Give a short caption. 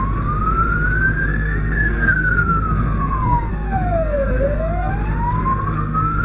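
Fire engine's wail siren heard from inside the cab.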